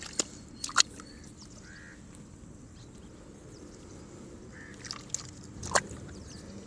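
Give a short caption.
Hands working wet mud in a water-filled planting pit: scattered short sloshing and squelching splashes. Birds chirp faintly in the background, with a couple of short falling whistles.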